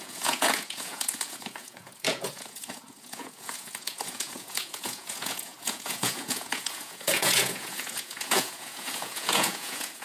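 Yellow padded mailer crinkling and crackling as it is handled and cut open, in irregular rustles and sharp crackles, with the loudest burst about seven seconds in.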